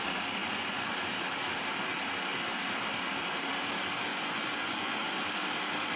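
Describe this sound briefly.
Food processor running steadily at full speed, a motor hum under the whir of the blade pureeing red pepper, garlic and lemon juice.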